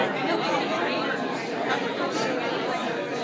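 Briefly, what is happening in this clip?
Chatter of many people talking at once, a steady babble of overlapping conversations with no single voice standing out.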